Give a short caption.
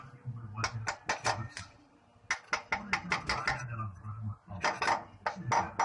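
Small hammer tapping metal on metal against a socket used as a driver, seating a new seal in its housing.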